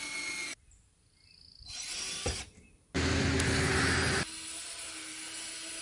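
Handheld power drill driving screws into a plywood panel over a window, in three runs: a short one at the start, a brief one about two seconds in, and a longer one from about three and a half seconds in that is loudest at first and then eases off before stopping.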